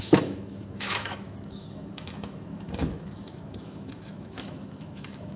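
A bunch of keys on a ring jangling and clicking as a key is worked in a cabinet door's lock. There is a sharp knock about half a second in.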